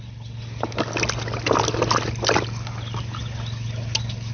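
Hands squeezing and rinsing soaked, blackened cassava pieces in a plastic bucket of water: irregular splashes, drips and wet squelches, busiest between about one and three seconds in, with one more splash near the end.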